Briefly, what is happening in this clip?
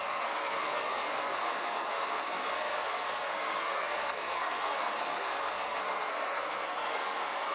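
High-pressure spray wand blasting a rough pool plaster surface: a steady, unbroken rushing noise.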